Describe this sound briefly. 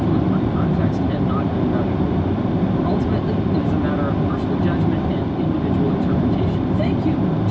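Steady low rumble of tyres and engine inside a moving car's cabin.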